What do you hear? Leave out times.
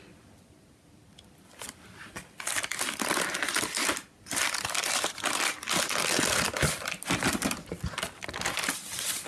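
Pages of a ring-binder junk journal being turned and handled: paper and plastic rustling and crinkling in irregular bursts.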